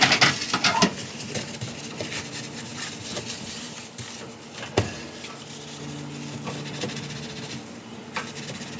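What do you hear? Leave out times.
Kitchen cleaning by hand: scattered light knocks and clicks of things being handled and set down.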